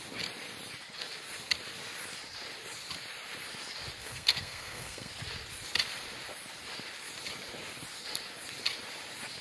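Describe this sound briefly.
Footsteps crunching on a snow-packed road.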